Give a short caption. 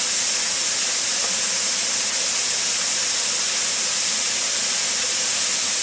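Steady rushing hiss of a waterfall.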